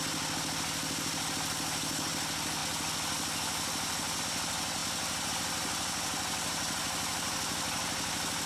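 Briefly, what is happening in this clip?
Band sawmill running with a steady mechanical drone while a large timber slab is fed through the blade.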